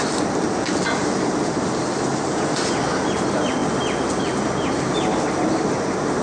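Steady city street traffic noise, with a few sharp clicks about a second in and again near three seconds, then a bird calling six quick, short falling chirps in the middle.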